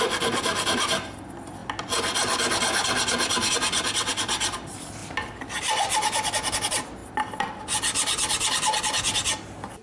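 Metal hand file filing brass pins flush with the ash wood in four runs of rapid scraping strokes with short pauses between them. Right at the end a Festool random orbital sander starts up with a rising hum.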